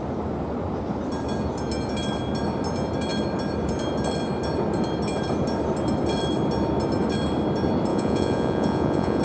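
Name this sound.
crossing bell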